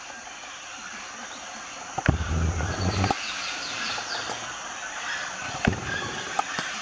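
A flock of parrots at a clay lick calling and chattering continuously. A loud, dull low rumble cuts in about two seconds in for about a second, with a few sharp knocks later.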